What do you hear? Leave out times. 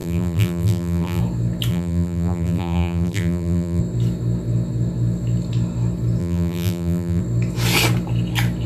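Eating by hand: scattered wet smacks and clicks of chewing fish and rice.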